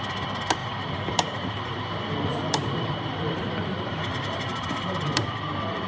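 Steady background hubbub of a crowded exhibition hall with indistinct voices, broken by four sharp clicks, three of them in the first three seconds.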